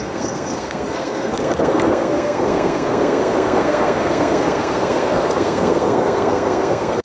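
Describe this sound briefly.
Wind rushing and buffeting on a moving microphone.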